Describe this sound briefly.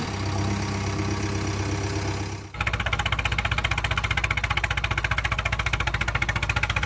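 Vehicle engine running, in three stretches split by abrupt cuts.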